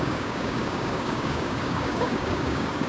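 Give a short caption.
Rushing stream water, a steady loud hiss.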